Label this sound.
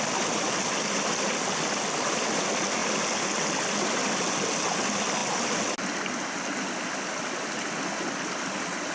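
stream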